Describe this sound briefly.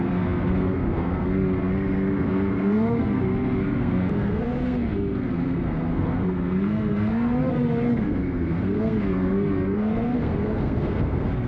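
Snowmobile engine running hard while ridden through deep snow, its pitch rising and falling again and again with the throttle, heard up close from the rider's seat.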